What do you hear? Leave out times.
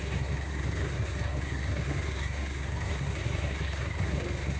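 Heavy truck engine idling steadily, a low even rumble.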